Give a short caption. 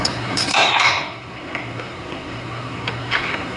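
Steel hand tools (a thread tap, a ratchet and a steel tap-guide block) clinking and clanking irregularly against a thick steel plate as they are handled and set down, about a dozen sharp metallic knocks in all.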